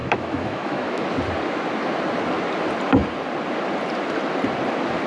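Steady rush of water stirred at the side of a small boat as hands work a landing net holding a fish, with a couple of small clicks at the start and a single sharp knock about two and a half seconds in.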